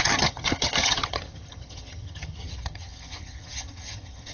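Foil Yu-Gi-Oh! booster pack crinkling and tearing as it is pulled open, loud for about the first second and a half, then only faint rustles and ticks as the cards are handled.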